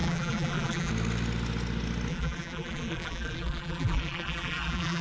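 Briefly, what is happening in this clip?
Ursus C-4011 tractor's four-cylinder diesel engine running steadily.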